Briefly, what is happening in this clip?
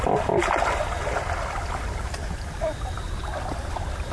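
Calls of Australian pelicans.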